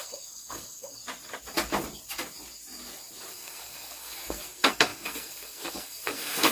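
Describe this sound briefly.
Irregular knocks and thuds of someone moving about inside a wooden plank house: steps on the boards, a door, clothes being pulled from wall hooks and a jacket rustling on. A steady high insect drone runs behind.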